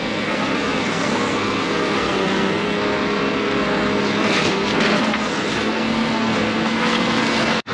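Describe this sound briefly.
Terex 760 backhoe loader's diesel engine running under working load, its pitch shifting as the arm and bucket move, with repeated crashes and clatter of wood and sheet-metal debris as a mobile home is torn down.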